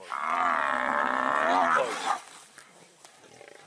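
Cape buffalo bellowing in distress under a lion attack: one long, loud call of about two seconds that drops in pitch as it ends.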